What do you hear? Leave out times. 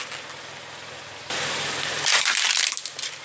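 Car tyres rolling over and crushing a string of objects one after another (a plastic bottle full of water beads, a small plastic toy crane truck, rubber gloves).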